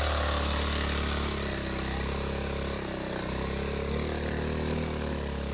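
Honda Forza 350 scooter's single-cylinder four-stroke engine running steadily at speed, with a slight dip in level about three seconds in.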